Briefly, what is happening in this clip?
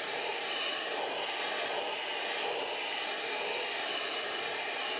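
Vacuum cleaner with a brush nozzle running, drawn over a cat's coat to suck up loose fur.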